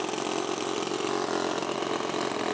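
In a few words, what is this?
model engine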